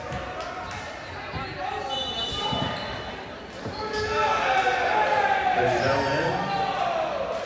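Players' voices calling out in a large, echoing gymnasium, loudest in the second half, with a ball bouncing on the hardwood court in the first half.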